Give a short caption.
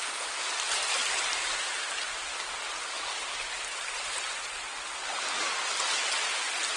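Small sea waves washing onto a rocky shore.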